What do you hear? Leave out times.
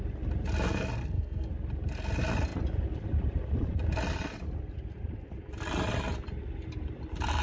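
Hand chain hoist being worked in repeated pulls.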